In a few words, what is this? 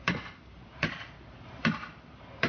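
hammering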